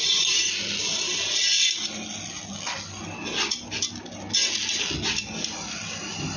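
Coarse rock salt rustling and crunching as a hand spreads it over the bottom of a dry metal pressure cooker, with scattered sharper scrapes about two and a half to four and a half seconds in.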